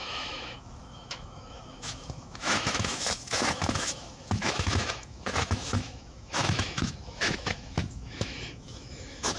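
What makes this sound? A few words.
footsteps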